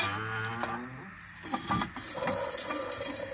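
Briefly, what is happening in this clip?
Irregular light clicks and metal clatter of tools being handled on a car up on a jack stand.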